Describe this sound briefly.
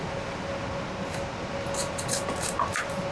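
A chef's knife cutting through heritage carrots and knocking on the chopping board, topping and quartering them lengthwise.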